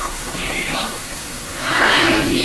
morningtime at the castello, approaching on stony ground, catholic pathfinders playing a game while chanting
soundmap international: social ambiences/ listen to the people in & outdoor topographic field recordings
castello, 26 July 2009, 18:53